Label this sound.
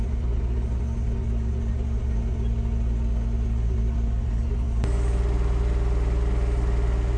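excavator engine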